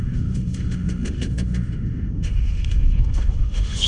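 Baitcasting reel (Shimano Calcutta Conquest BFS) being wound in with a fish on: a fast run of clicks with a faint falling whine, and a short hiss about two and a half seconds in. A steady low rumble sits underneath.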